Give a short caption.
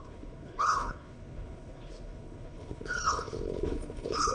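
Short animal calls.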